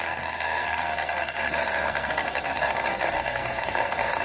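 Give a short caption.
80cc two-stroke bicycle engine kit running while the bike is ridden along.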